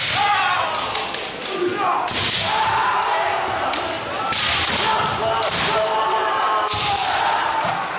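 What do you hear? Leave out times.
Kendo fighters' kiai: long drawn-out shouts that rise and fall, overlapping through the bout, broken by sharp cracks of bamboo shinai strikes and the thud of stamping feet on the hall floor.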